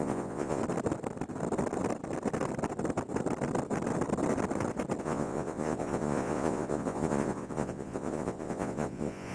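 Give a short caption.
Steady engine and road noise of a car driving along, heard from inside the moving vehicle.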